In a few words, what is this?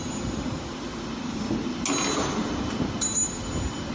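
extrusion machine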